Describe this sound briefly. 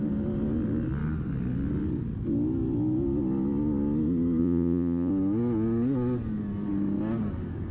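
KTM XC-W dirt bike engine being ridden off-road, revving up and down again and again as the throttle is worked.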